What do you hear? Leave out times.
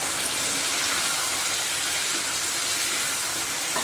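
Deer meat curry frying in an aluminium pot on a gas burner, with a steady sizzle while it is stirred with a wooden spoon.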